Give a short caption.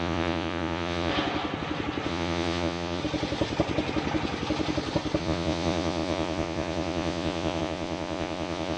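Engine driving an assembled circular saw rig, running steadily with a fast, even beat.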